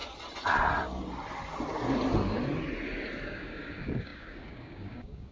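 A vehicle passing on the road: a rushing noise that swells to a peak midway and fades again, then cuts off suddenly near the end.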